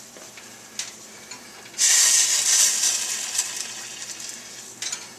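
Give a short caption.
The last of the water sizzling on the hot glass saucepan as it is moved on the rack of a 500-degree oven.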